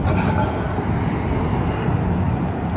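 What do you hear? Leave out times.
Steady traffic noise of a city street.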